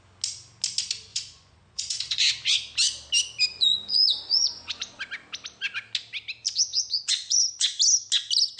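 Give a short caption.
Long-tailed shrike (cendet) singing loudly in rapid runs of harsh, scratchy chattering notes and sharp chirps.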